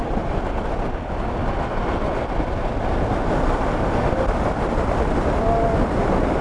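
Steady rush of wind and road noise from a Hero Xpulse 200 4V motorcycle riding at highway speed, with its single-cylinder engine running underneath. The sound drops out abruptly for an instant near the end.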